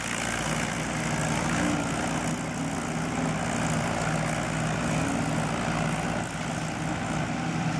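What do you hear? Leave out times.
Allis-Chalmers farm tractor engines running under load as one tractor tows another, hitched to a pull-type combine, through mud.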